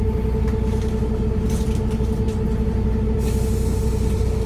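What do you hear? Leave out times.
Van Hool A330 city bus under way, heard from inside the cabin: a steady engine and drivetrain drone with a constant whine.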